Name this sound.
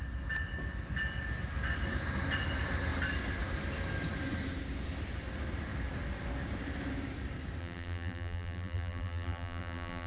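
passenger train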